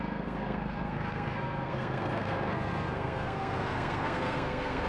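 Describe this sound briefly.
Aircraft flying overhead, its engine noise growing steadily louder and more hissing as it comes closer.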